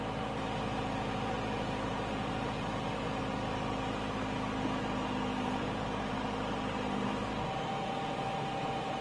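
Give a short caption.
JCB 3CX backhoe loader's diesel engine running steadily while it digs.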